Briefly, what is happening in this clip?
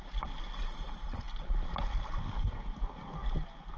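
River water rushing and splashing around an inflatable raft running small rapids. Voices aboard let out high whoops that rise and fall, in three rounds.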